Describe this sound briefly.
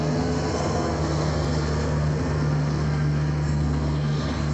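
Diesel locomotive and train passing close by: a steady low engine drone over the rumble of wheels on rail.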